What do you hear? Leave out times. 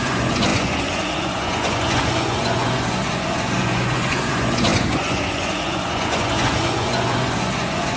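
A truck engine running steadily.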